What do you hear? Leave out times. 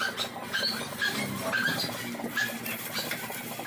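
Hamster nibbling and chewing apple pieces.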